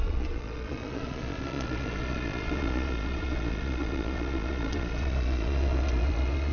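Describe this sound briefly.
Audi 80 B4's damaged CGT five-speed gearbox droning in fifth gear under way, with the engine and road rumble beneath.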